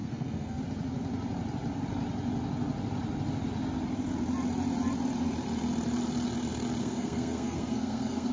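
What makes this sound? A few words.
kart engine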